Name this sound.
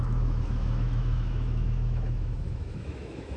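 engine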